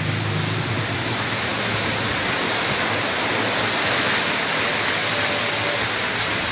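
Strong wind blowing steadily through banana plants and trees: a constant, even rushing hiss.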